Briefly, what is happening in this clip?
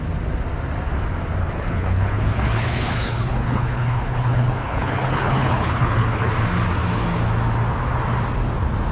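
Car driving along a street: a steady engine hum under tyre and road noise.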